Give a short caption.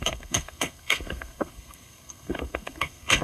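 Hammer tapping an Allen wrench used as a punch to drive a stuck cotter pin out of a pool backwash valve rod.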